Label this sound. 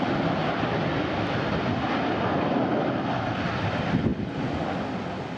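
jet engine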